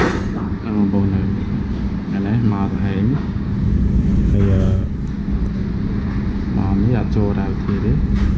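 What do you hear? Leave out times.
People talking in a café, their voices over a steady low hum.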